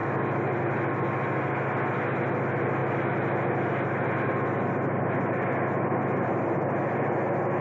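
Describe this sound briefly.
Diesel locomotive engine running, a steady low drone with an even rumble and no change in pitch or level.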